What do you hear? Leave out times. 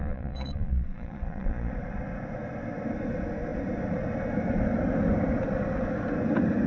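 Traxxas TRX-4 Land Rover Defender D110 RC crawler driving over grass and brush, its electric motor and gear train whirring steadily.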